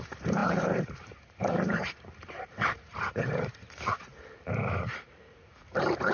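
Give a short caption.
Two dogs play-fighting, growling in repeated short bursts as they tug on a leash and wrestle; the growls are play, not aggression.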